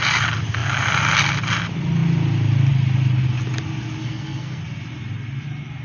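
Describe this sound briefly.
Small DC motor of a wired remote-control toy car running and turning its plastic gears.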